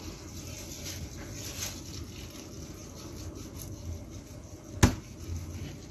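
Knife slicing through a nori-wrapped sushi roll on a plastic-wrapped wooden cutting board, faint, with one sharp knock of the blade on the board about five seconds in.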